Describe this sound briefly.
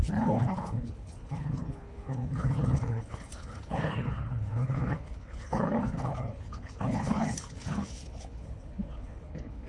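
Dogs growling in play while tugging a toy between them.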